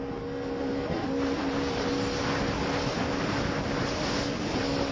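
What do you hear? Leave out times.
Racing outboard engine of a tunnel-hull race boat running hard, with wind and water rushing past. Its pitch holds steady for a long stretch.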